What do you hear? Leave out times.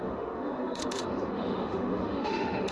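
Small birds chirping and trilling over a steady outdoor background noise.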